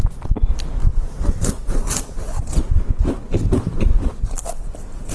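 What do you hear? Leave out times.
Biting and chewing crunchy rolled snack sticks: many sharp, irregular crunches and crackles.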